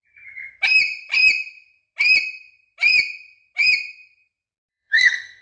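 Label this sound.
parrot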